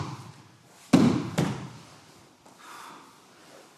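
A body hitting a dojo mat in an aikido throw and breakfall: a hard impact about a second in, a smaller thud just after, then quieter scuffing on the mat.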